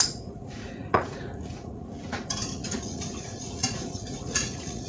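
Wire whisk stirring a cream sauce in a stainless-steel saucepan, the metal clicking against the pan a handful of times, spread out.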